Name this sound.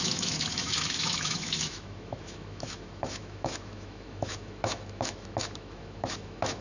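water tap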